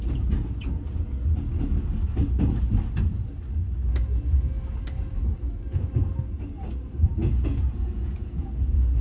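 Passenger train running, heard from inside the carriage: a steady low rumble with scattered irregular clicks and knocks.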